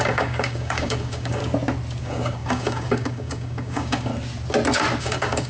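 Light clicking and rattling from a plastic-and-metal centrifuge door-lock assembly and its cable being handled inside the housing. There is a cluster of clicks just after the start and another about four and a half seconds in.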